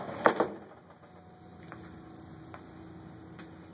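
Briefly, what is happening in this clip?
A pet moving about a hallway: scattered light clicks.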